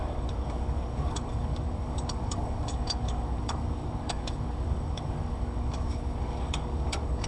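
Steady low mechanical hum, with scattered light metallic clicks and ticks of parts and tools being handled.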